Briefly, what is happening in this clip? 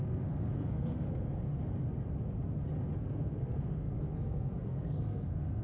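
Steady, loud cabin rumble inside an Airbus A350-1000 as it rolls along the ground after landing.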